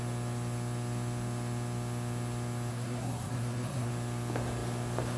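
Steady electrical mains hum, low-pitched and continuous, with a few faint clicks near the end.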